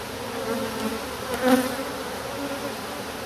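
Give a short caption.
Honey bees buzzing steadily at a hive entrance narrowed to its smallest reducer opening, where they are crowding in and out.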